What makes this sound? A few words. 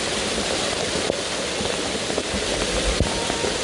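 waterfall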